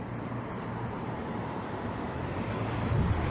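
Cars driving past on a town road, and near the end a Triumph Spitfire's four-cylinder engine grows louder as the car passes close by.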